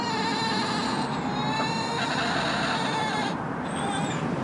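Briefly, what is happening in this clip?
A cockerel crowing.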